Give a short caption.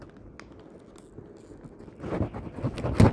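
Box cutter slicing through the packing-tape seal of a cardboard box.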